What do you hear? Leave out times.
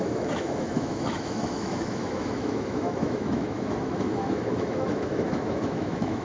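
Southeastern Class 465 Networker electric train running past at close range.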